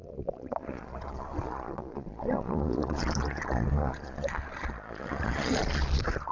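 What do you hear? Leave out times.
Water sloshing and splashing against sea kayaks, with irregular knocks and rubbing on the hull as a capsized paddler hauls himself onto the deck and back into the cockpit during a T-rescue.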